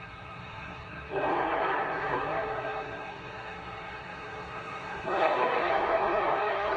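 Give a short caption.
Norfolk Southern GE Dash 9 diesel locomotive sounding its air horn in the long-long-short-long pattern that warns of a grade crossing, over the rumble of its engine as the freight train approaches.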